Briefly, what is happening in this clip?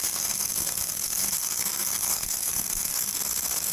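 MIG wire-feed welder arc laying a bead on a steel axle truss.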